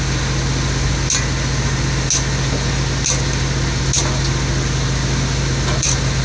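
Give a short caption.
Kitchen scissors snipping red chili peppers into a cooking pot.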